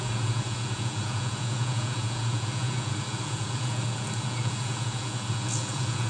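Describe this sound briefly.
A steady low rumble with no words over it.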